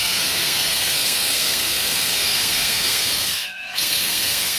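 Steam locomotive venting steam at track level in a loud, steady hiss, close by. The hiss drops out for a moment about three-quarters of the way through, then comes straight back.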